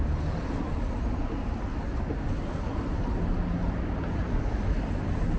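Steady road traffic noise: a continuous low rumble of passing vehicles, with a faint engine hum coming and going partway through.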